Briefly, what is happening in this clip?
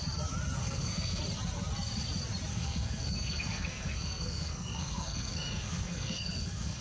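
Insects calling.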